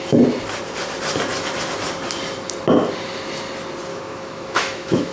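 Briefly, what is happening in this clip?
Wooden rolling pin rolled over floured chapati dough on a wooden tabletop: a soft, steady rubbing, broken by a handful of sharp wooden knocks as the pin meets the table.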